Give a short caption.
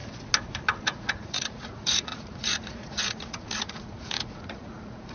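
Ratchet wrench clicking in short strokes while the 10 mm bolts of a thermostat housing are tightened down.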